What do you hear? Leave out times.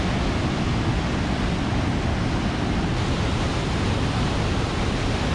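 Silver Falls on the Ohanapecosh River: whitewater pouring over and between granite boulders in a loud, steady rush.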